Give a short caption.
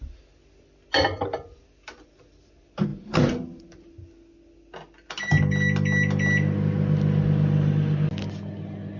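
Microwave oven: a couple of knocks, a quick run of keypad beeps.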